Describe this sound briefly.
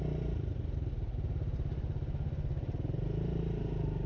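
Motorcycle engine running while riding, heard from the rider's position.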